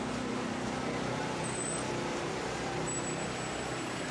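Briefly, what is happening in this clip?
A vehicle engine running steadily close by, with a steady low hum.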